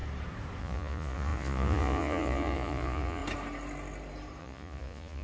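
A road vehicle passing by: its engine and tyre sound swells to a peak about one and a half seconds in, then fades away.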